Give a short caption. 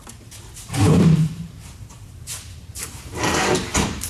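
Thin plywood sheets being handled.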